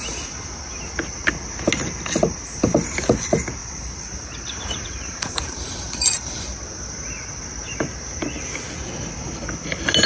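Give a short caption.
A steady high cricket trill.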